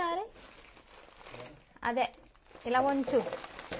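Thin plastic carrier bag crinkling and rustling as it is grabbed and handled, with short bursts of speech in between.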